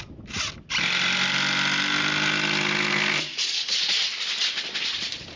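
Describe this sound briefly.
Cordless impact driver driving a screw into a wooden sill plate: two short bursts.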